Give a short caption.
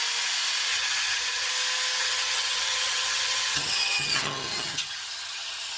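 A Metabo SE 4000 corded drywall screwdriver with a collated screw strip, set to a deeper depth stop.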